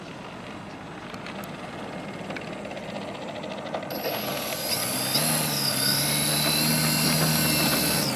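Dualsky GA6000-8 brushless electric outrunner motor and propeller of a large RC aerobatic plane taxiing at low throttle: a steady whine with a high thin tone above it. It grows louder as the plane comes near, then stops abruptly near the end.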